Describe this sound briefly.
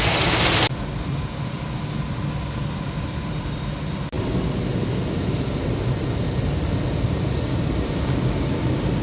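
Automatic soft-cloth car wash heard from inside the car: water spray and spinning cloth brushes washing over the body and windows as a steady rushing noise.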